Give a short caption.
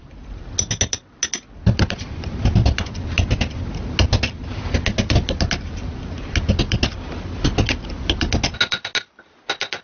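Hammer blows on steel tools against a rusty sledgehammer head, knocking the old wooden handle remains out of the eye.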